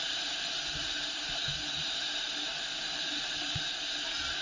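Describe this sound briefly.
Waterfall pouring onto rocks and into its pool close by: a loud, steady rush of water, with a few dull knocks.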